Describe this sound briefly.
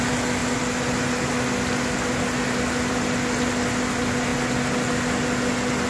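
Potato pieces deep-frying in a pan of hot oil, a steady sizzling hiss with a few faint crackles, over a steady low hum.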